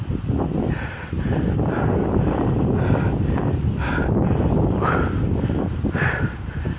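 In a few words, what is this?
breathing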